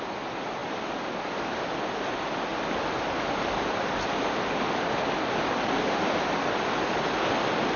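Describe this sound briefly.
Steady rush of fast-flowing river water, growing gradually louder.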